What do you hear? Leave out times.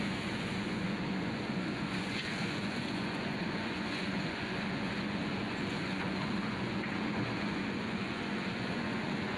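Diesel engine of a JCB backhoe loader running steadily while its arm digs in the river channel.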